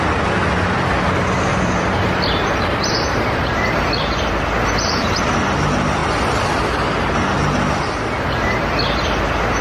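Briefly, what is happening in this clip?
Steady distant city traffic noise, with a few short high chirps now and then.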